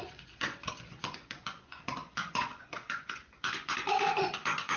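Spoons stirring and mashing thick slime paste in glass bowls: irregular clinks and scrapes of spoon against glass.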